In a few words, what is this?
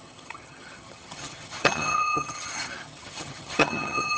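throwing spike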